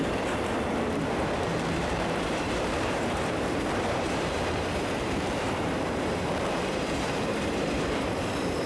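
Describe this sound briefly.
Autorack freight cars rolling by, with a steady noise of steel wheels on the rails.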